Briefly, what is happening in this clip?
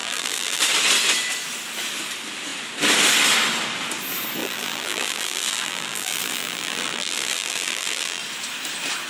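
Double-stack intermodal freight train of well cars rolling past.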